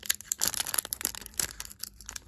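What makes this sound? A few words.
booster pack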